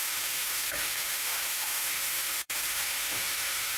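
Chopped onion and grated carrot sizzling in hot oil in a non-stick frying pan, stirred at first with a wooden spoon. A steady frying hiss, broken by a very short silent gap a little past halfway.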